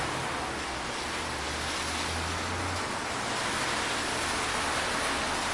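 Heavy rain falling steadily on a wet road, a constant hiss. Under it a vehicle's engine hums low for the first half, stopping about three seconds in.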